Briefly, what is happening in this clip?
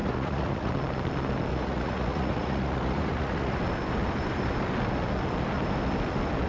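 DJI Phantom 2 quadcopter's motors and propellers, heard from its on-board camera as a steady loud whirring with a low hum.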